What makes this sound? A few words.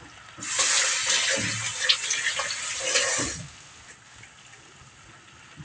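water tap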